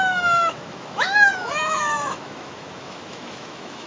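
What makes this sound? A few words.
cat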